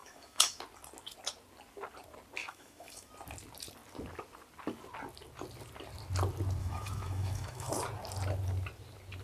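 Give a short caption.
Close-miked mouth sounds of people eating curry and rice by hand: chewing, biting and wet lip smacks, heard as scattered short smacks and clicks.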